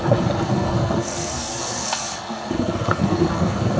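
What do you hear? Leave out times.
Scuba diver's regulator breathing underwater.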